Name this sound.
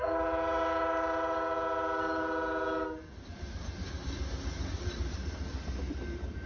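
passenger train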